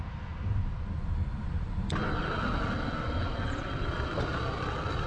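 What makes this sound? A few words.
torch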